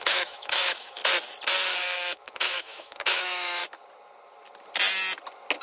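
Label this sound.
hand tools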